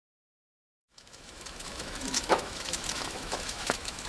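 Silent for about the first second, then faint outdoor ambience fades in: a low steady background with a few faint ticks and taps.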